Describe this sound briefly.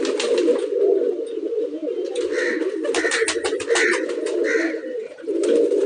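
A flock of domestic pigeons cooing continuously, many voices overlapping into a steady low hum. A few short rustling bursts break through.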